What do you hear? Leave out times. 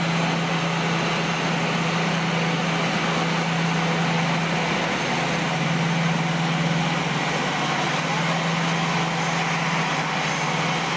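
Aircraft pushback tug's engine running steadily while it tows an Airbus A340-300 by a towbar on the nose gear. It makes a constant low hum over a steady hiss of ramp noise.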